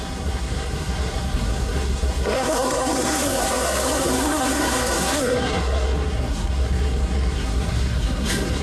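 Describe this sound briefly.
A GE ES40DC diesel locomotive's V12 engine and a freight train's wheels rumbling steadily as the train passes at close range.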